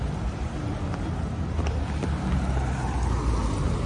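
City street traffic: a steady low rumble and hiss, with one vehicle passing about three seconds in.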